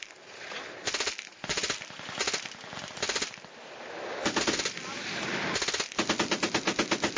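Vindicator BF1 belt-fed .22LR rifle firing full-auto: several short bursts of sharp cracks, then a longer rapid run of evenly spaced shots near the end.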